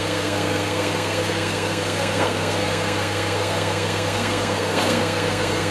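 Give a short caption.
Microwave oven running at 700 watts with 400-grit silicon carbide inside: a steady low hum from the oven with its fan noise.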